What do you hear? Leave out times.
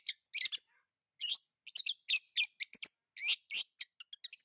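Long-tailed shrike (cendet) singing.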